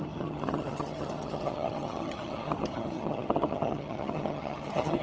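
Running sound inside a JR 185 series electric train's Green car at speed: a steady rumble with wheels clicking irregularly over rail joints.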